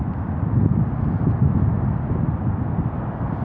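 Wind blowing across the microphone: a loud, uneven low rumble.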